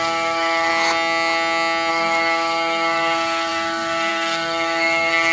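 Electric hair clipper running with a steady, even hum as it trims short hair around the ear.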